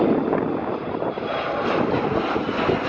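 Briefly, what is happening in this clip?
Embraer E175 regional jet's two GE CF34-8E turbofans running at takeoff thrust as it lifts off and climbs away: a steady, loud jet noise with a thin high whine over it.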